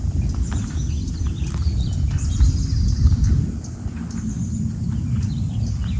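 Footsteps on asphalt, a few scattered steps, over a steady low outdoor rumble, with birds chirping.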